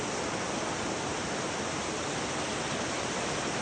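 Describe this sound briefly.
Mountain stream rushing over rocks below a waterfall.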